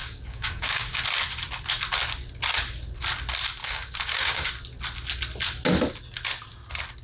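Two 3x3 speed cubes being turned rapidly by hand: a fast, irregular clatter of plastic clicks from the turning layers. About five and a half seconds in there is one louder hit as one solver slaps his stackmat timer to stop it.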